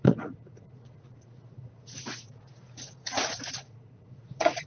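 Objects being handled on a tabletop: one sharp knock a fraction of a second in as a hard plastic graded-card case is set down, followed by several short rustles and scrapes.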